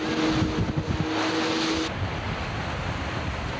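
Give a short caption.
Motorboat running at speed, heard from on board: wind buffeting the microphone and water rushing past the hull, over the steady drone of twin 4.3-litre V6 petrol engines.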